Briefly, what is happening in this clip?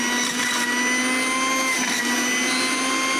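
Sujata Powermatic Plus 900-watt juicer mixer grinder running as a centrifugal juicer, a steady motor whine. Its pitch dips slightly a few times as sweet lime halves are pushed down the feed chute onto the spinning blade.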